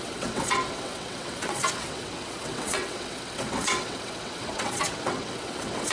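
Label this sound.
fan blade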